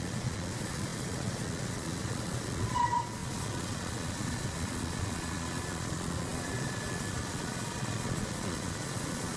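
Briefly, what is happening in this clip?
Plastic film shredder and pelletizing granulator line running.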